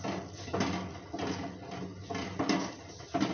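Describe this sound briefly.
Water at a rolling boil bubbling in a stainless steel pot, with eggs knocking irregularly against the pot.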